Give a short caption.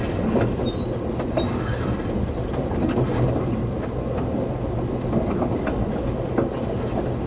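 Inside a JR 113 series (7700 subseries) electric multiple unit running on the Kusatsu Line: a steady rumble of the car in motion with a low hum, and scattered clicks of the wheels over the rails.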